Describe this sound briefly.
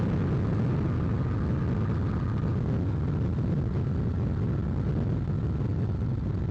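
Steady, loud rumble of wind and road noise from a car moving at highway speed.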